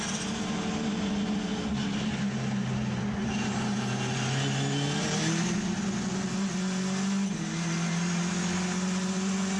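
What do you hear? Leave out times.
Mazda RX3 race car's rotary engine driven hard on track, heard from inside the cockpit. The engine note holds high, falls away under lifting and braking a few times, and climbs again through the gears.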